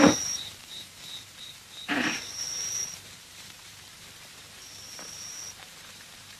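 High-pitched chirping of night insects, a pulsed call and a steadier trill that come and go, with two short rustling noises, one just after the start and one a little over one and a half seconds in.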